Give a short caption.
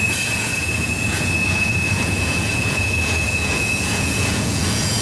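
Double-stack intermodal freight cars rolling past on a sharp curve: a steady rumble of steel wheels on rail.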